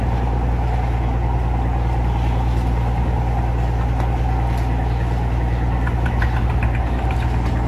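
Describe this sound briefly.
Fishing boat's engine idling: a steady, deep, even drone.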